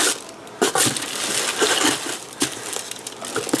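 Packaging rustling and crinkling as items are handled and set back into a cardboard box lined with crinkle-paper shred, with a few light knocks of objects being put down.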